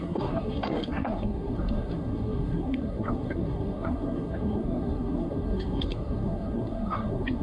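Steady wash of water around a small fishing boat, with a few light knocks in the first second and a half and scattered small clicks after.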